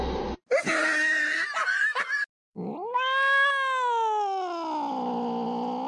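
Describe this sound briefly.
A cat yowling.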